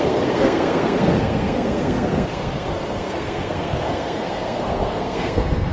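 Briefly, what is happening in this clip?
Ocean surf washing in over shoreline rocks, a continuous rushing wash, with wind buffeting the microphone.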